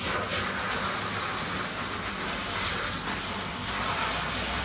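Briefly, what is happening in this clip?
Handheld shower head spraying water onto soaked denim jeans, a steady hiss of running water.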